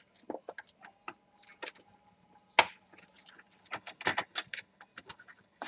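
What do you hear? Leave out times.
Plastic clicks, creaks and scrapes as the palmrest of a Dell Inspiron 15 3000 laptop is pressed and pried away from the base.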